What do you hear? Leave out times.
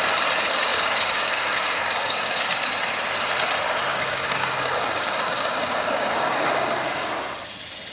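Small live-steam garden-railway locomotives running: a steady hiss of steam that swells and fades as the trains pass.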